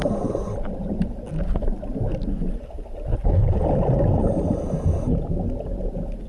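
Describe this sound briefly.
Muffled underwater sound through an action-camera housing while snorkelling: a low rumble and bubbling.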